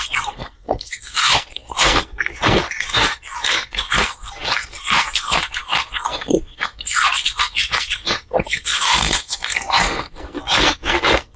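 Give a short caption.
Close-miked biting and chewing of hard ice: a continuous run of crisp crunches and cracks.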